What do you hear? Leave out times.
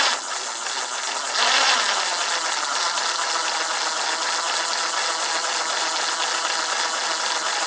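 Electric drill running slowly with a small bit, drilling a pilot hole through a bolt clamped in a bench vise.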